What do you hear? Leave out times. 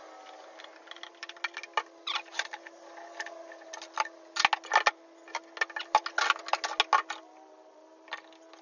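A plastic water jug and a 5-gallon plastic bucket being handled on a wooden workbench: irregular knocks, clicks and short scrapes of plastic against plastic and wood, with a faint steady hum underneath.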